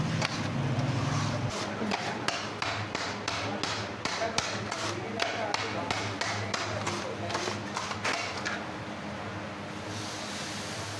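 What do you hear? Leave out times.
Metal spatula blades chopping chicken on a flat griddle.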